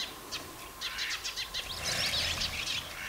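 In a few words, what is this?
sparrow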